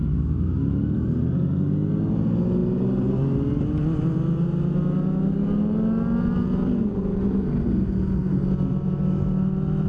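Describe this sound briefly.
Kawasaki Ninja ZX-6R inline-four engine pulling under acceleration.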